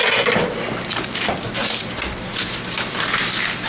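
Handling noise from a roll of labels and its paper liner: a sharp knock at the start, then scattered clicks and papery rustles, with a louder rustle about two seconds in.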